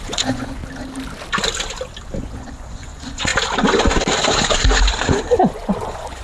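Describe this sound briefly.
Water splashing and trickling in shallow seawater over seaweed and rocks, beginning with a freshly landed mackerel thrashing.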